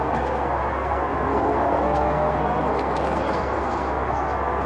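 Steady rumble of distant road traffic, swelling slightly about a second in, with a few faint high clicks over it.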